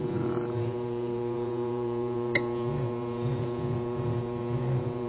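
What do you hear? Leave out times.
Small variable-speed lathe motor running steadily as it turns a pool cue for wrapping Irish linen, a constant electric hum with a few faint clicks.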